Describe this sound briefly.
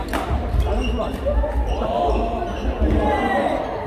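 Badminton rackets striking a shuttlecock during a doubles rally, sharp pops at uneven intervals, echoing in a large sports hall, with players' voices around them.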